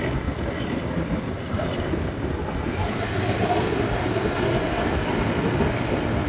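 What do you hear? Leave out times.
Busy city street traffic: a steady mix of engines and tyres.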